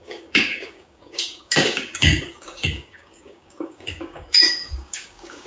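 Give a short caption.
Cutlery clinking and scraping against plates while eating.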